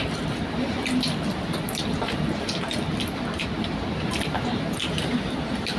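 Two children slurping and chewing instant noodles, with many short, irregular wet clicks and smacks of eating.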